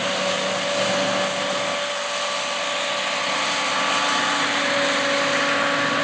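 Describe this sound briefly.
CLAAS Lexion 760 TT combine harvester running under load while harvesting wheat: the engine runs steadily, with a whining hum and the rushing hiss of the threshing and cleaning machinery. The level shifts abruptly a few times.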